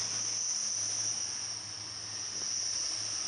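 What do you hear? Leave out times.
Diesel passenger multiple unit passing at speed.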